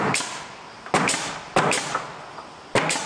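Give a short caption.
Pneumatic nail gun firing nails overhead into wooden soffit boards.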